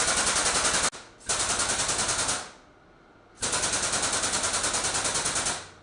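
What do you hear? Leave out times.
Air-over-hydraulic pump of a lift table raising a riding mower, running in rapid, even pulses. It runs in three bursts.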